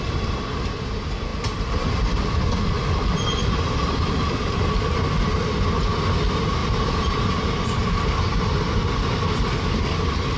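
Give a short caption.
Passenger coaches of an Indian Railways express train rolling steadily past, wheels running on the rails with scattered sharp clacks.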